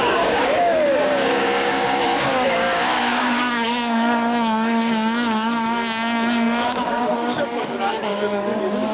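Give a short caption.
Rally car engines at high revs on a special stage: a loud, held engine note that steps up and down in pitch several times as cars come through.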